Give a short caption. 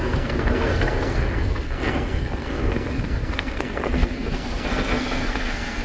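Wind rushing over the microphone and tyres rolling over a dirt-and-rock trail as a mountain bike rides fast.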